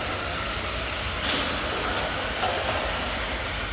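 Small battery-powered 1/16-scale Jada RC cars running on a tiled floor: a steady whir of their electric motors and gears with tyre noise.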